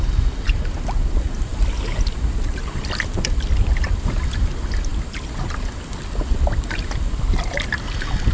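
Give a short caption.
Wind buffeting the microphone, with water lapping and slapping against the hull of an inflatable boat moving slowly over choppy water.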